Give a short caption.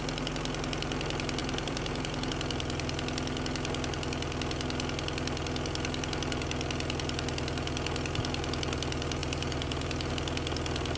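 Vauxhall Cavalier's 2.0-litre X20XEV Ecotec 16-valve four-cylinder engine running while its cooling system is bled after a thermostat change.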